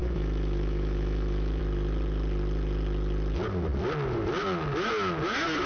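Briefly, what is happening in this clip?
Suzuki GSX-R750 inline-four running through an Akrapovic megaphone exhaust while standing still.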